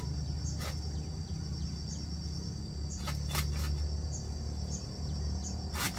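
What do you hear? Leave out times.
Insects chirring steadily with a high, even tone over a low rumble, with several bouts of rapid scraping or rasping strokes.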